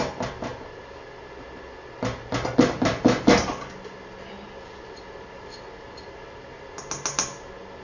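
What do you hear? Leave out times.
A hand tool clinking and scraping against a stainless steel bowl in short clusters of knocks.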